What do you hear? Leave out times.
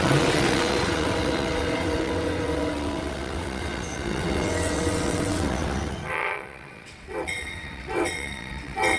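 A commuter train rolls close past with a loud rumble of wheels and cars.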